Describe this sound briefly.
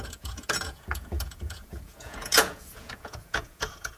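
Small irregular metal clicks and rattles of a faucet mounting nut being spun by hand up a threaded shank, with low knocks of handling.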